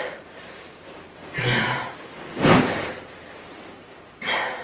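A man breathing heavily: four sharp, loud breaths or gasps, spaced about a second apart.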